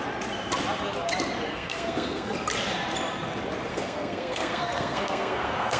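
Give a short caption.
Badminton rally.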